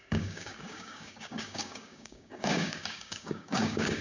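A hobby knife cutting the packing tape along a cardboard box's seam while hands shift the box. There is a knock just after the start, a louder knock and scrape at about two and a half seconds, and scratchy cutting and handling noise after it.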